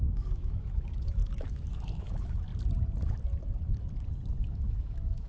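Water splashing and sloshing over a steady low rumble of wind on the microphone.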